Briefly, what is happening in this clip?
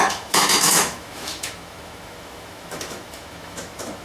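Clinks and clatters of small hand tools and printer parts being handled and set down on a wooden desk.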